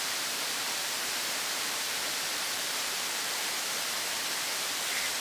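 Creek water rushing in a steady, even hiss.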